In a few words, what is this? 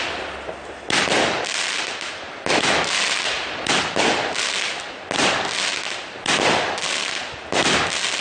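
fireworks battery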